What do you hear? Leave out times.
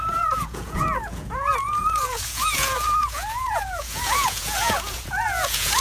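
Newborn German Shepherd puppies, only hours old, crying and whimpering in many short, squeaky, wavering calls.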